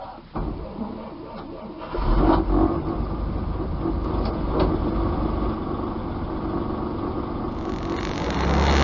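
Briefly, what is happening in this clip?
Old Dodge military truck's engine being started: a few clicks.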